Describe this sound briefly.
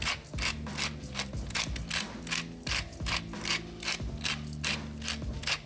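Twist pepper mill grinding black pepper.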